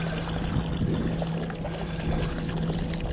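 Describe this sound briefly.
A boat's motor hums steadily under water sloshing and splashing against the hull.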